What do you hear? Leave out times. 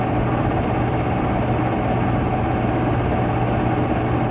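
Steady whir of an 8-mm film projector running, with a constant low hum, picked up on a home cassette tape recording.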